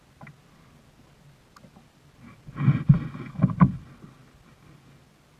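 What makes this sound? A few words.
knock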